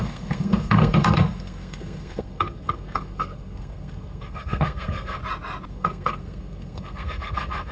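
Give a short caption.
Beaten egg sizzling in a square nonstick rolled-omelette pan while it is rolled up with wooden chopsticks and a wooden spatula.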